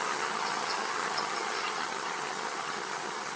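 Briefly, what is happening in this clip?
Steady outdoor ambience: a dense hum with scattered short, high chirps.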